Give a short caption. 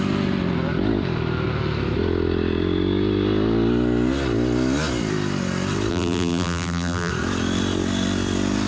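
2006 Honda CRF250R four-stroke single-cylinder dirt bike engine revving up and down repeatedly as it is ridden hard around a motocross track, heard from a helmet camera.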